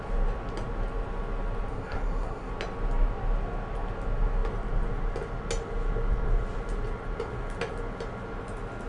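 Spatula scraping and tapping against a nonstick frying pan, with a few sharp clicks, as the edges of an egg omelette are folded over bread. Under it runs a steady hiss of the egg frying in butter.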